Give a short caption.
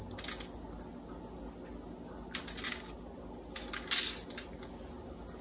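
Coarse pretzel salt sprinkled by hand over damp pretzel dough on a metal baking sheet: light scattered ticks of grains landing, in brief bursts several times, over a faint low hum.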